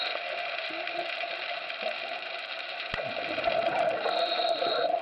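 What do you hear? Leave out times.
Underwater noise heard through a dive camera's housing: a steady rushing and bubbling of water, with scattered faint clicks.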